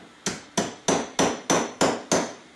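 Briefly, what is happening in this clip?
A small hammer lightly tapping a part down into place on a 33mm Mikuni carburetor: a faint first tap.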